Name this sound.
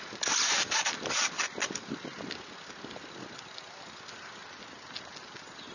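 bike handling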